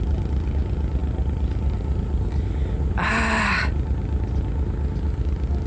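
Steady low rumble of an Amel Super Maramu sailboat's inboard diesel engine, motoring through calm water. About halfway through, a person lets out a short, loud 'ah'.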